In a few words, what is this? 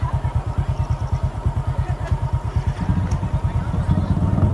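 engine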